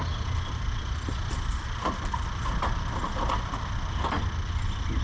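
Scattered light clicks and knocks of plastic trim and clips being handled on a pickup's grille and headlight area, the sharpest about four seconds in, over a steady low rumble.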